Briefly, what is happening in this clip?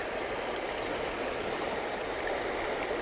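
Steady rush of a shallow river flowing over stones.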